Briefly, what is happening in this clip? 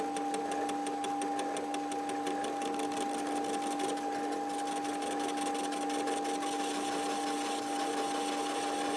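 Metal lathe running at a steady speed with a constant motor and gear whine, while the cutting tool takes a facing cut across the face of a rough casting spinning in a four-jaw chuck.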